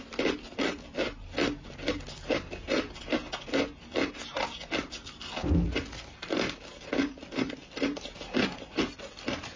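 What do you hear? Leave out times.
Hard clear ice being bitten and crunched in the mouth close to the microphone.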